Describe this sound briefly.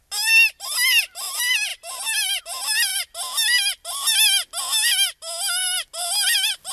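Hand-blown predator call sounding short, wavering distress cries to lure coyotes.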